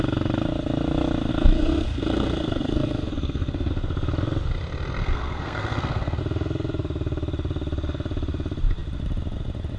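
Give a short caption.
Single-cylinder trail-bike engine, a Honda Tornado bored to 293 cc, running at low revs while riding a rough grassy trail, its note shifting a few times with the throttle. Several sharp knocks and clatter from the bike over bumps.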